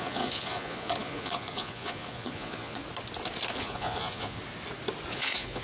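Scattered light clicks and taps of stiff electrical wires being handled at an outdoor outlet box, with a short scrape about five seconds in.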